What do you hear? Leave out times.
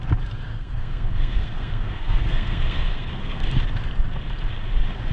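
Cyclocross bike riding over a bumpy dirt track: wind buffeting the bike-mounted camera's microphone.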